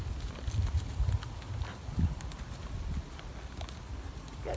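Horse's hooves walking on a soft dirt arena: faint, irregular dull thuds.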